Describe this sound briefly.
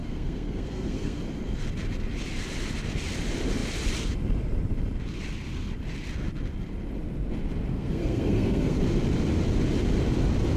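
Wind rushing over an action camera's microphone on a selfie stick in flight under a tandem paraglider.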